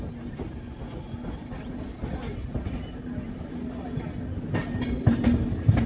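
Wheels of a passenger coach clicking and clattering over rail joints and points as the train rolls slowly through a station yard. A steady low hum grows about four and a half seconds in, with a louder clatter around then.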